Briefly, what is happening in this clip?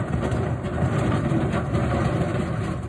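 Deutz-Fahr Agroplus 85 tractor's diesel engine running.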